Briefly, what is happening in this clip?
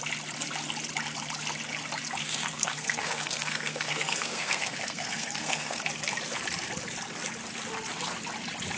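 Soft, continuous rustling and crackling of dry leaves and grass as two basset hound puppies wrestle on the ground.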